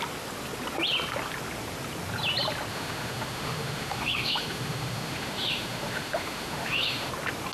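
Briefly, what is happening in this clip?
Gentle lake water lapping and trickling at a sandy, pebbly shoreline, with small light splashes at uneven intervals.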